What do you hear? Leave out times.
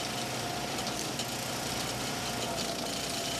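Small gasoline engine of a hydraulic log splitter with a conveyor running steadily under work, with a constant whine over the engine hum.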